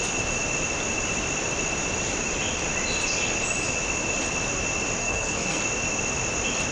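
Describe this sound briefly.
Steady chorus of insects in tropical forest, two high buzzing tones held without a break, with short faint chirps now and then.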